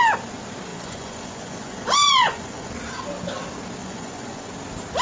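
Cat meowing three times, short clear meows that rise and fall in pitch, spaced about two and a half seconds apart.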